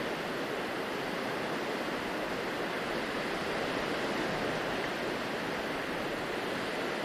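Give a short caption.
Ocean surf: small waves washing onto a sandy beach, an even, steady hiss of water.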